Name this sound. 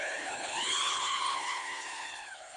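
drone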